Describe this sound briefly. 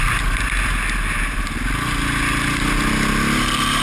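KTM enduro motorcycle engine under way, its pitch rising as it accelerates and dropping back again several times as the rider shifts and rolls off the throttle, heard from a helmet-mounted camera.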